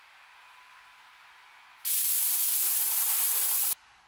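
A loud, steady hiss that starts suddenly about halfway through and cuts off abruptly just before the end, over faint background noise.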